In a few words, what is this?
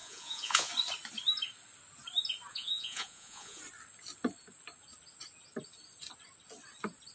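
bird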